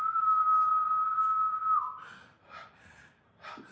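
A single steady, high whistle held for about two seconds, dipping slightly in pitch as it ends, then a few faint short noises.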